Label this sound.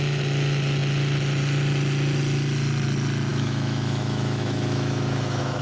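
radial engine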